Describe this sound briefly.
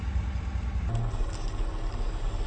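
Truck engine idling steadily while the big tire rolls onto a plastic drink bottle and bursts it, with a sharp pop and spray of liquid.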